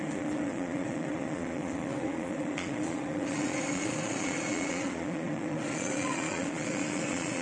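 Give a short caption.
Steady machine hum, a constant drone holding two tones.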